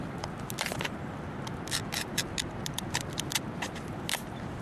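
Knife cutting open the shell of a cooked king crab leg: a string of about a dozen sharp cracks and clicks as the shell splits.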